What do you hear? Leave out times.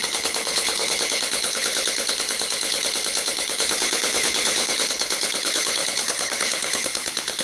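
Electric toy gel-ball blaster firing on full auto.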